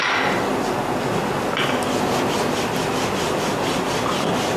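Wooden rolling pin rolling out dough on a floured countertop. A loud rasping rub right at the start fades within half a second, then faint rubbing follows with two soft knocks.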